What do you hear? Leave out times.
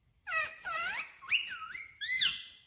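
Indian ringneck parakeet calling in high-pitched, whistle-like calls that swoop up and down in pitch.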